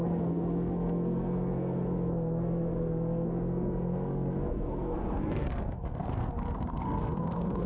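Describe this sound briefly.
A drift car's engine under power.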